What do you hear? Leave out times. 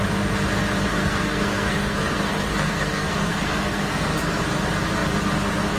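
Bosch WAT28370GB front-loading washing machine on its intermediate spin.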